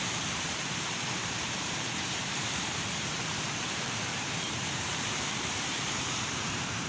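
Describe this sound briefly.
Steady rushing of a fast-flowing, swollen river in flood: muddy floodwater churning past a bridge, an unbroken loud wash of noise.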